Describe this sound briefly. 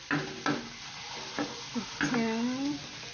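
Wooden spatula scraping and knocking against a metal wok as scrambled eggs with onion are stirred and broken up, over a faint sizzle of frying.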